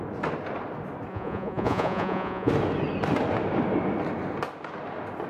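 Fireworks and firecrackers going off: several sharp bangs over continuous crackling.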